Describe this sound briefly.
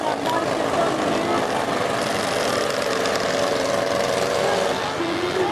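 Engines of several small stock cars running together on a dirt track, a dense mix of overlapping engine notes rising and falling as the cars accelerate and slow through the turns.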